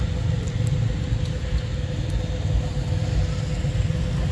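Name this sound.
rumble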